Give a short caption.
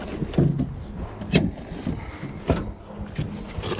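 Objects being shifted and packed into a loaded pickup truck bed: irregular knocks, bumps and scrapes of handled items.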